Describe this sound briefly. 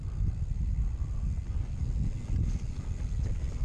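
Mountain bike running fast down a dirt forest singletrack: steady wind rumble on the microphone and tyre noise, with frequent sharp clicks and rattles as the bike goes over bumps and roots.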